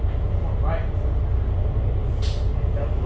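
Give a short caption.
Alexander Dennis Enviro500 double-deck bus running in slow traffic, heard inside the cabin from the upper deck.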